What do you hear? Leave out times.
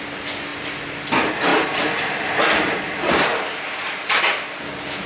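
Metal probe clips being handled against the copper commutator segments.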